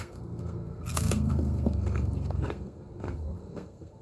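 A crispy fried cracker being snapped and crushed by hand: one sharp crack at the start, then a longer, louder crunching a second later, followed by a few small crackles.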